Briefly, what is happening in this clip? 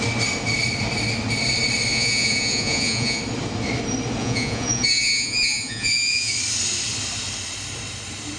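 Diesel train running along the rails with a steady rumble.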